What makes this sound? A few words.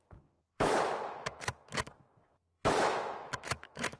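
rifle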